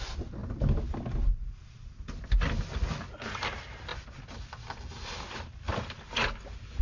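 Handling noise: a folding camping cot being sat on and its packed carry bag being picked up and handled. Fabric rustling and shifting with a few short knocks and thumps scattered through.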